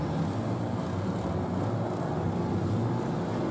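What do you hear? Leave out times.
ATV and car engines revving up and down over and over, several rising and falling revs overlapping as the vehicles spin through snow.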